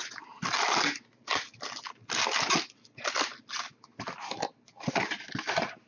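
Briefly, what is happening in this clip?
Wrapped trading-card packs crinkling and rustling as they are lifted out of their cardboard box by hand and stacked, in a string of irregular short crackles.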